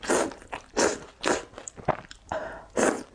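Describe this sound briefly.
Close-up eating of noodles in spicy broth.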